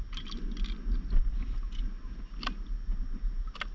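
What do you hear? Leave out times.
Scattered sharp knocks and taps of a paddle and gear being handled on an inflatable paddleboard, about six in all, over a steady low rumble.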